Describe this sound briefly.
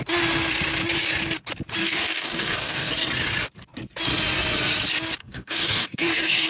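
Bandsaw running and cutting through a weathered white oak barn board, a steady dense whir.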